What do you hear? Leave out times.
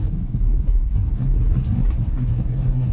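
Steady low rumble of a car driving, road and engine noise heard inside the cabin.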